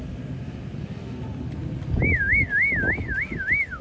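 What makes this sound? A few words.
whistling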